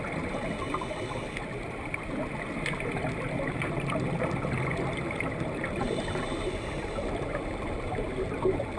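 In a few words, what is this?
scuba regulator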